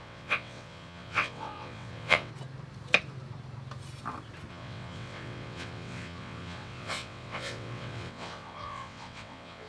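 A kitchen knife chopping wax gourd on a wooden chopping board: four sharp knocks in the first three seconds or so, then lighter knocks and scraping as the cut pieces are pushed into a steel colander. A low steady hum runs underneath and stops about two seconds before the end.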